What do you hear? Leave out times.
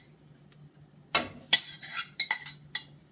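Cooking utensils clinking and scraping against a stainless steel pan while diced onion and bell pepper are stirred for sautéing. The strikes are irregular.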